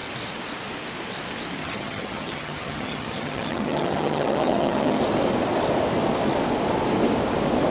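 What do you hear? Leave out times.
Crickets chirping in a steady, pulsing chorus.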